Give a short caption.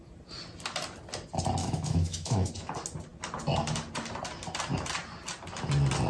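A pug's nails clicking on a wooden floor and on the plastic grid of a pee-pad tray as she paces and circles before peeing, with short snuffling snorts at her nose.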